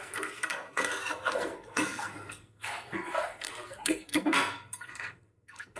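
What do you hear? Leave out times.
A utensil scraping and clinking against a plate in the thick, wet coconut-milk stew of snails and taro, in irregular spurts with short pauses.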